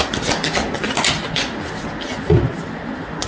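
A tarot deck being shuffled by hand: a scatter of light card flicks and snaps, with a soft thump about two seconds in.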